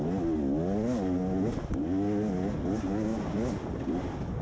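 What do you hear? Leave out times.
KTM 300 XC two-stroke dirt bike engine ridden hard on a tight woods trail, its revs rising and falling constantly as the throttle is worked on and off.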